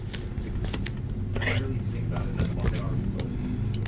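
Soft plastic rustling and light scattered clicks of a trading card being handled and slid into a clear plastic sleeve and holder.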